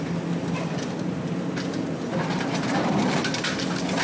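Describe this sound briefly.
Excavator-mounted Lynx TC25RV demolition processor crushing a reinforced concrete wall: concrete cracking and crunching in the jaws, with scattered sharp knocks and heavier crunching spells, over a steady engine hum. A hydraulic breaker hammers in the background.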